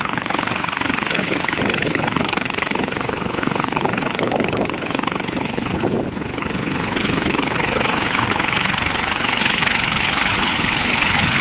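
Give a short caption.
Eurocopter AS365 Dauphin helicopter running steadily as it hovers low and sets down, its twin turbines and rotors making a continuous loud noise over a high turbine whine.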